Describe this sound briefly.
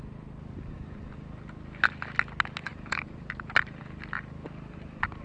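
Handling noise on a small camera's microphone.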